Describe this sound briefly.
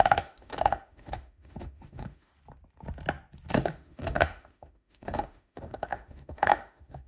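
A dog gnawing a lamb-bone chew: irregular sharp cracks and crunches as its teeth work the bone.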